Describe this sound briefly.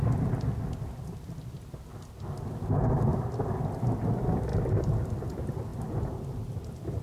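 Thunderstorm.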